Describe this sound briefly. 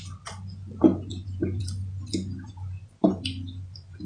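Close-up eating sounds: chewing, lip smacks and sharp mouth clicks as fried fish is eaten by hand, over a low steady hum.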